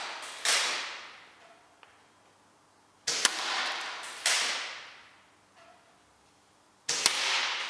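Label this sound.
whoosh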